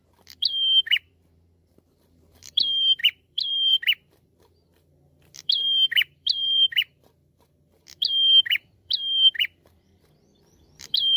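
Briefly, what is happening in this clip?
A caged prenjak calling loudly.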